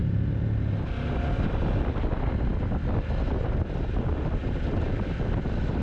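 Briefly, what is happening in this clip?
KTM adventure motorcycle's engine, heard from the rider's own bike.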